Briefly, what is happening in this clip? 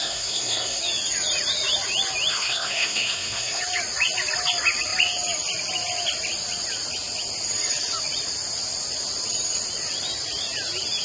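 Crickets and other night insects chirping in a steady, high shrill trill.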